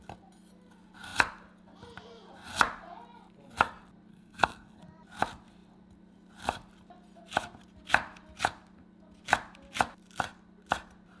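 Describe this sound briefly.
Chef's knife chopping Korean radish and zucchini on a wooden cutting board.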